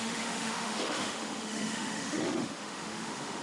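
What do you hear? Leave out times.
Powerboat engines running hard through breaking surf and choppy water.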